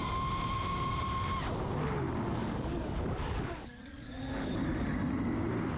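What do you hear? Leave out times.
DJI FPV drone's motors whining under heavy wind rush. The whine holds one high pitch.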